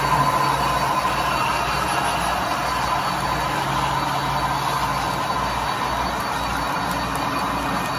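HO-scale model freight cars (covered hoppers, then boxcars) rolling past on model track: a steady rumble of small metal wheels on the rails, with a low hum underneath.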